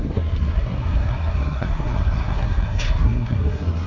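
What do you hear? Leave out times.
Steady wind rumble on a bike-mounted GoPro's microphone while riding in car traffic.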